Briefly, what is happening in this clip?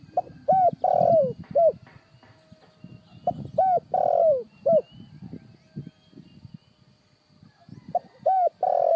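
Spotted dove cooing.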